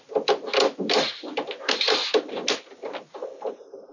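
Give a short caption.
Small magnetic balls clicking and snapping together as they are handled and pieced into a build, in irregular runs of sharp clicks with a light rattle between them.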